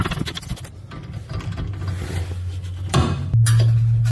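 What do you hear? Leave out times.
A ratchet with a 7mm hex bit socket working the rear brake caliper retaining bolts.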